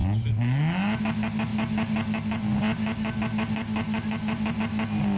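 Car engine through its modified exhaust, revved hard from idle right at the start and held flat out at a steady high pitch with a rapid, even stutter, then dropping back near the end.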